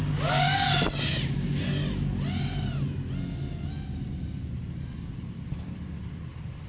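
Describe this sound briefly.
Snowmobile engines running with a steady low hum.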